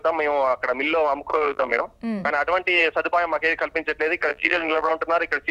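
A man talking in Telugu over a phone call, speaking continuously with short pauses.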